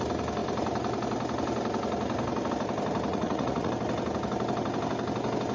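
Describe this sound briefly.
A small fishing boat's engine running steadily, with an even, rapid beat, while the boat trolls a jig.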